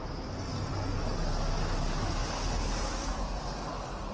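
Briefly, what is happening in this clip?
Road traffic passing on a city street.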